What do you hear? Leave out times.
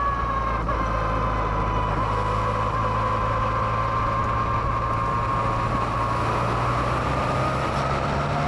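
Formula Renault 2.0 race car's four-cylinder engine running, heard onboard with wind noise.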